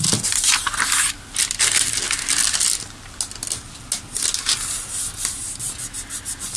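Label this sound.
paper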